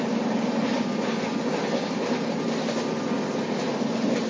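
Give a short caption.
Steady running noise of a moving passenger train heard from on board, its wheels clicking over the rail joints.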